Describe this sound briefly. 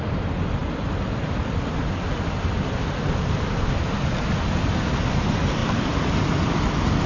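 Wind buffeting the microphone.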